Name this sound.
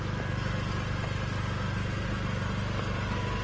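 rotary tiller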